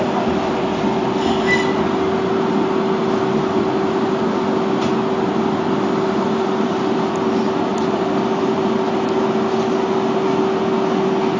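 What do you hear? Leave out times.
Interior running noise of a Konstal 105Na tram.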